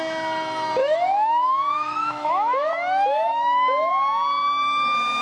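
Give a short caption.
Fire truck sirens sounding together: several overlapping rising and falling wails.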